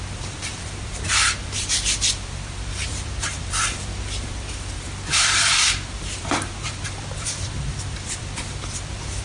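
Hands rubbing and brushing across a floured wooden cutting board while shaping bread dough: faint scattered brushing strokes. The longest stroke comes about five and a half seconds in, as the palm sweeps through the flour, followed by a light tap.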